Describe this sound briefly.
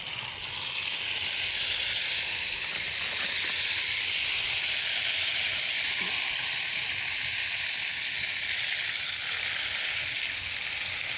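Red rock cod fillets sizzling in butter in a cast-iron skillet over a wood fire.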